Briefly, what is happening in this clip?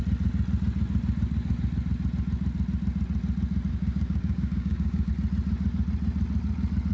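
2015 Triumph Speedmaster's 865 cc parallel twin running through British Customs Cocktail Shaker slip-on exhaust pipes.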